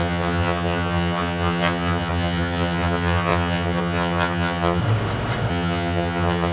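Small handheld torch flame running with a steady hiss and a low rumble, swept over wet acrylic paint to pop air bubbles.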